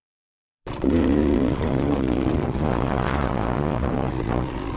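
Beta Xtrainer two-stroke enduro dirt bike engine running under throttle, its note rising and falling. It cuts in suddenly about a second in.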